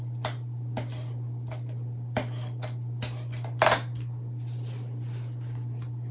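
Cardstock being handled: scattered short rustles and taps as paper pieces are pressed down and moved, the loudest about three and a half seconds in, over a steady low hum.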